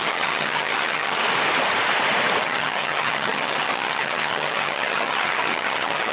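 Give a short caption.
River water running over shallows.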